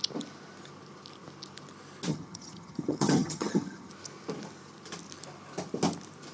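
Scattered thumps and knocks of a ball being kicked about in an office during an indoor soccer game, with one loud, heavy thump a little over two and a half seconds in.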